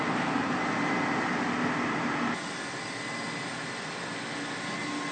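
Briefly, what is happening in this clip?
Concrete boom pump truck's diesel engine and pump running steadily at working speed.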